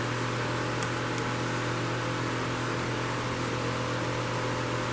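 Small electric fan running, a steady airy hiss over a low hum, with a couple of faint light clicks about a second in.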